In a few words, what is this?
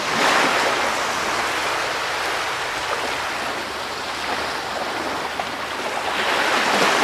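lake waves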